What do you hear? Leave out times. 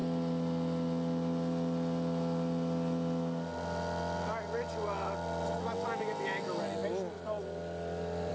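A skiff's outboard motor running under way at a steady pitch.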